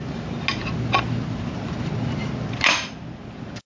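A few sharp clicks and knocks of a tool or metal part being handled at an engine block: two light ones early, a much louder one just before three seconds, over a low steady hum. The sound cuts out abruptly just before the end.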